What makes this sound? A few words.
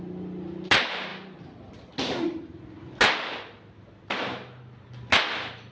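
whip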